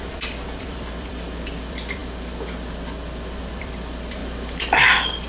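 Soda being sipped through a straw from a plastic cup, with a few faint clicks. Near the end comes a short breathy sound, then a single low thump as the cup is set down.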